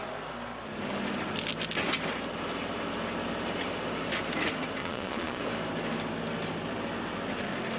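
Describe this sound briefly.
New Holland Workmaster 55 tractor's diesel engine running steadily while the loader grapple carries a stump into a brush pile, with sharp cracks and snaps of brush now and then.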